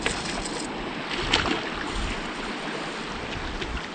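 Water splashing as a hooked brook trout thrashes at the surface of a pond on a short line, over a steady rush of water.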